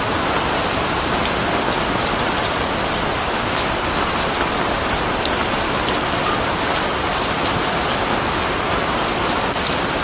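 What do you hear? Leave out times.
Steady rain falling, with scattered single drops ticking through it.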